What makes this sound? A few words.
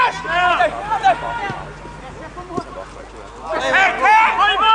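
shouting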